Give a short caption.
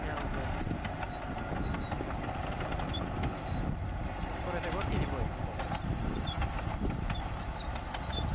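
Chetra T-20 crawler bulldozer's diesel engine running steadily.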